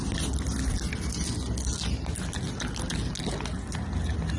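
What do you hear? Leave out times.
Newborn macaque suckling at its mother's nipple: soft, irregular sucking and mouth clicks.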